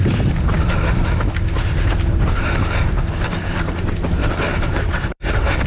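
Wind buffeting the microphone of a camera carried by a runner mid-race, with a pulse about once a second that follows the running motion. The sound cuts out for an instant near the end.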